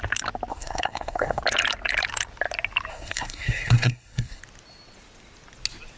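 River water sloshing and splashing around a half-submerged action camera as hands work in the shallows to release a bass, with rapid clicks and knocks of handling. A loud thump comes about three and a half seconds in, after which it goes quieter.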